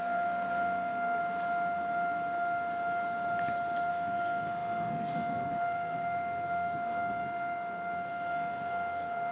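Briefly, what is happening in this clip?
Railway level-crossing warning alarm sounding one steady high tone without a break while a train passes the crossing.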